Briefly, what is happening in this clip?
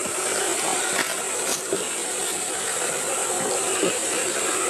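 Electric motor and gear drive of a scale RC Land Rover Discovery crawler running steadily as it climbs over rock, under a steady hiss.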